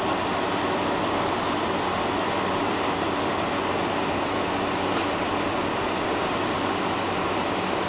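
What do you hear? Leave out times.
Steady cabin noise inside a Boeing 747-400 taxiing, its four engines running at low taxi power: an even hiss with a faint low hum and no changes.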